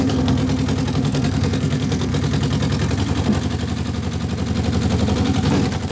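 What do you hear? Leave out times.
Motor of a powered firewood splitter running steadily.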